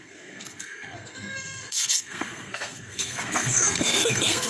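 A goat bleats once, a short wavering call about one and a half seconds in. Near the end come louder sharp knocks and clatter as meat is butchered.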